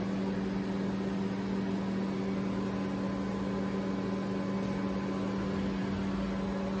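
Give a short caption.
Steady hum of a switched-on CNC lathe.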